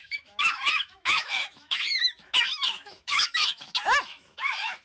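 A small Pomeranian puppy yapping over and over in rapid, high-pitched barks, about two or three a second.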